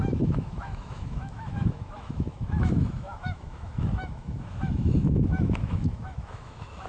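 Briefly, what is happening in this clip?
A flock of geese honking repeatedly, with many short calls overlapping. Wind rumbles in gusts on the microphone and is the loudest part.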